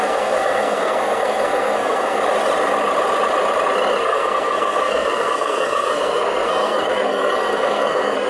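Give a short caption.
Remote-control three-axle dump truck running with a steady, dense engine-like noise.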